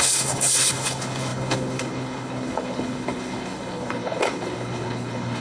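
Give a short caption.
Bone folder scoring paper along the grooves of a scoring board.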